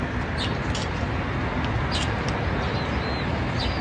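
A steady low rumble with a few short, high chirps from small birds over it and a couple of faint clicks.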